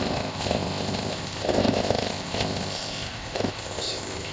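A mother cat purring steadily while she nurses, with a fuller swell about two seconds in.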